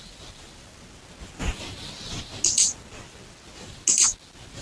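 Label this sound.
computer mouse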